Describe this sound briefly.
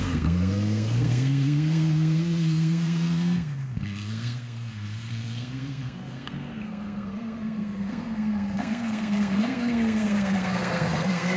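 Rally cars passing one after another on a special stage — a Volvo 240, a Citroën C3 rally car and an Alpine A110 — each engine revving hard and falling away through gear changes and lifts, with tyre noise over the loose surface.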